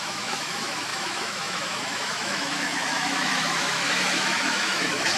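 Steady outdoor background noise, an even hiss with a low hum under it that grows a little louder about two and a half seconds in.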